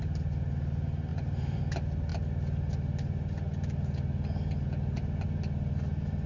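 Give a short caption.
Steady low drone of a truck's idling engine, with light clinking and scraping of a metal wire whisk mashing potatoes in a foil pan. A run of quick clicks comes late on.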